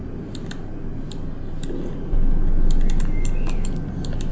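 Light, scattered clicking of a computer keyboard and mouse, about a dozen taps, over a low background hum that grows louder a little past halfway.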